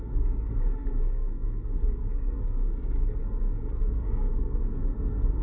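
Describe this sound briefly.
Steady wind buffeting and road rumble on a bicycle-mounted camera while riding along a paved road, a loud, unbroken low rumble.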